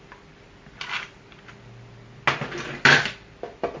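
Hard plastic accessory tray and carry case knocking and clattering as they are handled: a faint rustle about a second in, then a cluster of sharp knocks from midway, the loudest about three seconds in as the tray is set down on the table.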